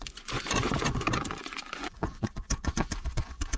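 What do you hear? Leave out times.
Pancake batter being prepared by hand.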